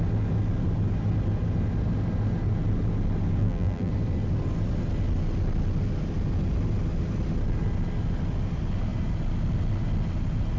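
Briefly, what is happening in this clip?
Helicopter in flight heard from inside the cabin: a loud, steady drone of rotor and engine with a faint high whine over it.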